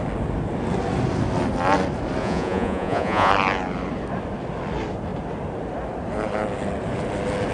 Sychronous kite flying
2 kite fliers practicing extremely precise synchronous flying on a windy day.
Berlin, Germany